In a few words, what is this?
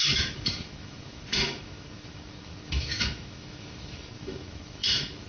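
cooking pot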